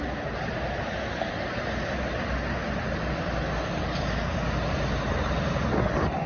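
Dense highway traffic: a steady rumble of trucks and cars with tyre noise, swelling a little near the end.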